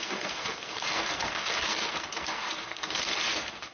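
Crumpled newspaper packing rustling and crinkling irregularly as hands dig through it inside a cardboard box.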